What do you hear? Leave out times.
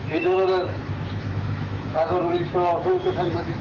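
A man speaking into a microphone.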